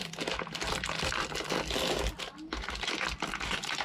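Thin plastic card wrapper crinkling and tearing as it is peeled open by hand, in irregular crackles.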